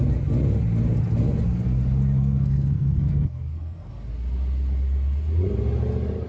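Subaru WRX STI's flat-four engine running at low revs as the car pulls past. Partway through it cuts to a quieter, deeper engine rumble, which picks up again briefly near the end.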